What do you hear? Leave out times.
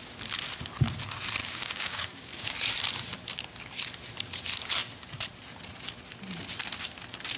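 Thin Bible pages being leafed through and turned by hand, a faint, irregular papery rustling and crackling.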